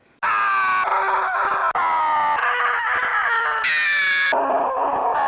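A loud edited run of drawn-out cries spliced one after another, starting about half a second in. Each is cut off abruptly and replaced by the next every half second to a second or so.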